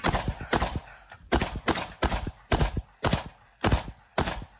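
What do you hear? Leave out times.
Rock Island VR80 semi-automatic 12-gauge shotgun fired rapidly, about fifteen shots in two quick strings with a brief pause between them.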